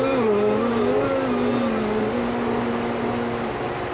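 A low, drawn-out voice with slowly wavering pitch, held in long stretches and breaking off shortly before the end.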